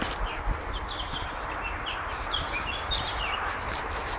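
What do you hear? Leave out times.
Small birds chirping in short high notes over a steady rush of flowing stream water.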